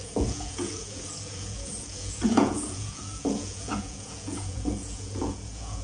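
Wooden spatula stirring and scraping sliced green capsicum and onion in a non-stick kadai, in about nine irregular strokes, the loudest a little before the middle, over the steady sizzle of the vegetables frying in oil.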